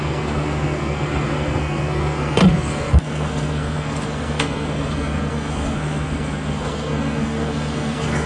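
A steady low hum, with two short knocks close together about two and a half seconds in.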